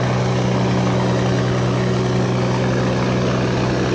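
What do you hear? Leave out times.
Sand barge's diesel engine running steadily at close range with a deep, even hum, over the rush of churning water along the hull.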